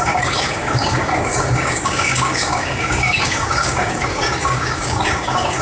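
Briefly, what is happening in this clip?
Air-driven aquarium sponge filter bubbling steadily, a continuous stream of air bubbles rising up its lift tube with many small pops and trickles, over a low steady hum.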